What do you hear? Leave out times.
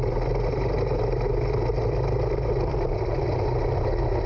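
Racing kart engine running hard at racing speed, heard from a camera mounted on the kart. The sound stays steady and loud throughout the laps.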